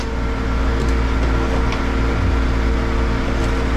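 A steady low mechanical hum made of several held tones, swelling up at the start, with a few faint clicks.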